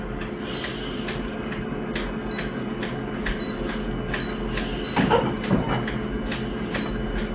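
An office copier's touchscreen control panel is tapped through its settings, each press answered by a short, high beep. Over it runs the machine's steady idle hum, with small clicks throughout. About five seconds in comes a brief, louder burst of handling noise.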